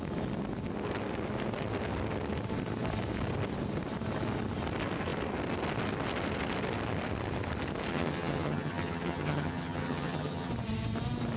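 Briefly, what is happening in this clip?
Hubsan quadcopter's motors and propellers buzzing steadily in flight, with wind buffeting the microphone.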